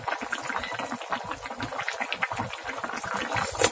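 Thick, spicy potato-and-pork-belly stew (jjageuli) simmering in an open pan on a gas burner, its bubbles popping in a quick, irregular crackle. One louder pop comes near the end.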